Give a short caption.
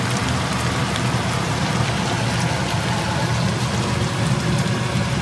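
Bulgogi sizzling and bubbling in its marinade in frying pans on an induction hob.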